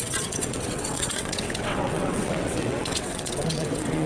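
Aerosol spray-paint can hissing in short bursts, with a few sharp clicks among them, most of it in the first half and again near the end.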